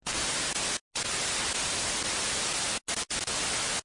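Television static: a steady, even hiss, broken by short sudden dropouts to silence about a second in, twice just after three seconds, and at the end.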